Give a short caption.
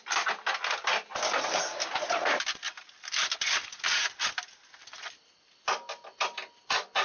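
Hand-tool work on a pickup's bed as it is being unbolted for removal: a dense, irregular run of sharp clicks and knocks.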